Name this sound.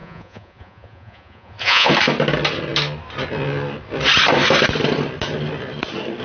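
spinning top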